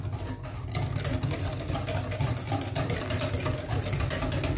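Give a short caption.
Wire balloon whisk beating egg yolks and milk in a glass bowl.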